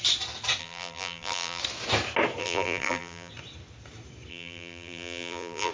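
A spoon clinking and scraping lightly against a pan of homemade BBQ sauce, with two sharper clinks near the middle.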